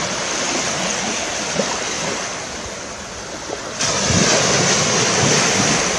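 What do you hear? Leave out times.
Small waves breaking and washing up a sandy beach.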